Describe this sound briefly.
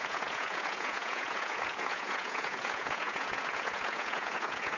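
Audience applause: dense clapping from many hands, cutting in abruptly and holding steady.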